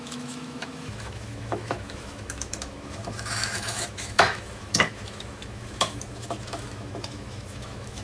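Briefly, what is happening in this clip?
Irregular light clicks and taps of a plastic glue bottle, a silicone glue spreader and small tools being handled and set down on 2x4 boards while wood glue is applied.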